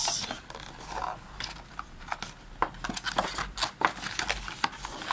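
Handling of a smartphone's cardboard and plastic packaging: a brief plastic crinkle at the start, then scattered small clicks and scrapes as a cardboard accessory compartment is lifted open.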